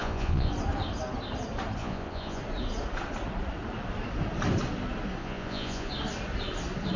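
Small birds chirping in short, falling high notes, in quick runs of two or three, over a steady low background rumble of outdoor ambience.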